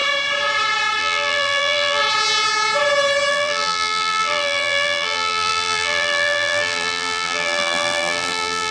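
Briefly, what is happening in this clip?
Two fire engines' German two-tone sirens (Martinshorn), sounding together out of step, each alternating between a high and a low note and growing louder as the trucks approach.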